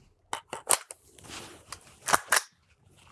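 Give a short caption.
AR-15 rifles worked through a double-feed clearance drill: a dense run of sharp metallic clicks and clacks as magazines are stripped out and reinserted, charging handles racked and bolts slammed forward.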